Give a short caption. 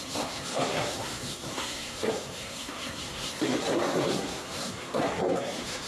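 Soft broom sweeping a hard floor in repeated brushing swishes, with a few sharp knocks along the way.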